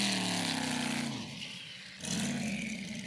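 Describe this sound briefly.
A vehicle engine running steadily under broad road noise.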